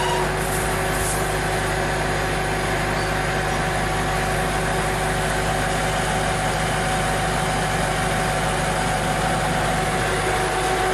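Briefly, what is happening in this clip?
Tractor engine running steadily with a constant machinery drone made of several steady tones.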